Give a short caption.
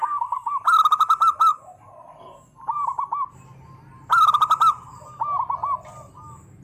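Several zebra doves (perkutut) cooing at once, their overlapping rapid, rattling coo phrases coming one after another.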